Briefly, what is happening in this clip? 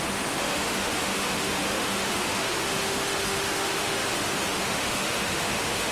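Model airplane in flight heard from its onboard camera: a loud, steady rush of wind and propeller noise with a faint steady motor hum underneath.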